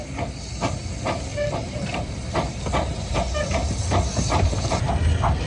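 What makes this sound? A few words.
steam train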